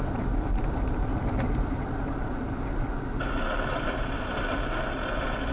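Steady engine and road rumble inside a moving car at highway speed. About halfway through, a brighter hiss joins the rumble.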